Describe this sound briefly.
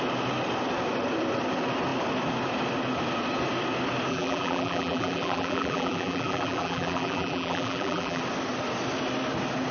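Taiwan Railway EMU800 electric multiple unit departing along the platform: a steady rumble of wheels on rail, with a constant high whine over it.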